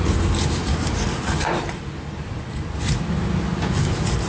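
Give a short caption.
Cleaver slicing the skin off a whole pineapple.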